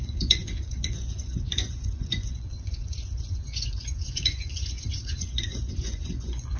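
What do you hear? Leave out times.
Small metal chains clinking and rattling in a container of water as they are rinsed.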